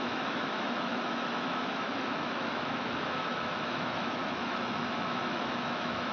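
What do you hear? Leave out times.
Steady roar of a steam boiler's forced-draught burner running, a Weishaupt Monarch, with a high whine and a lower hum held over the rush.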